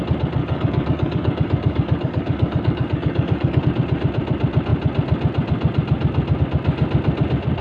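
Motorized outrigger boat's engine running at a steady speed, its exhaust beating in a fast, even rhythm.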